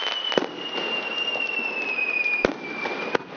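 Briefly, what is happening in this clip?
Fireworks display.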